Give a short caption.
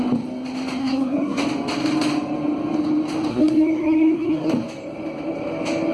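Inside the cabin of an Alstom Aptis electric bus, its rear-wheel hub traction motors whine as the bus pulls away.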